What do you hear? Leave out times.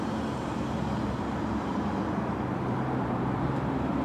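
Steady low background rumble with a faint hum and a hiss over it, like distant road traffic or an idling engine.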